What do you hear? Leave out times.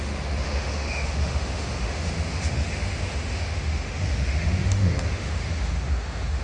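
Traffic on a rain-wet street.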